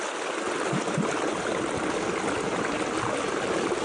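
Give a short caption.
A small waterfall spilling over rocks into a pond.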